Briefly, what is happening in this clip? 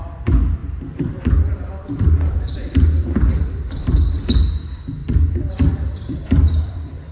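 Basketball bouncing on a hardwood court, with an echo from a large hall.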